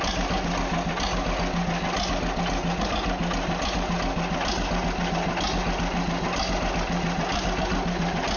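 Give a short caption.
1939 John Deere H tractor's two-cylinder engine idling steadily, with an even, regular beat.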